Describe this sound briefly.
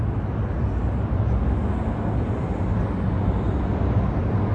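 Sandstorm wind rushing steadily, with a deep rumble in the low end.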